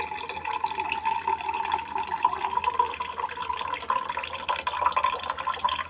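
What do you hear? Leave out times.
Strained litchi juice poured in a thin stream into a glass, with a ringing tone that rises in pitch as the glass fills.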